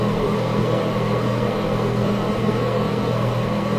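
Steady low electrical-sounding hum with a faint hiss: the room's background noise, with no other sound standing out.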